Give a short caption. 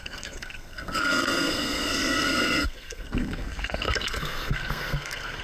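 Scuba diver breathing through a regulator underwater.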